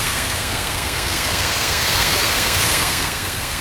龍門沙灘, Huxi Township - At the beach
At the beach, sound of the Waves
Zoom H2n MS+XY